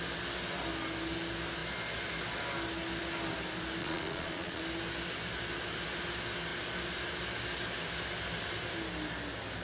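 An electric motor running with a steady noise and hum, then winding down and falling in pitch near the end.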